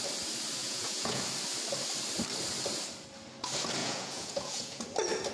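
Rotary ayran cup packaging machine running: a loud steady hiss that drops away about three seconds in, then irregular mechanical clicks and knocks with a couple of short squeaks.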